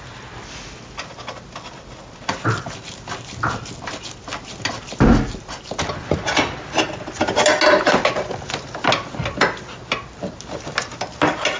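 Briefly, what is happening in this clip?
Clicks and knocks of a car battery being seated in its tray and its J-hook hold-downs being refitted.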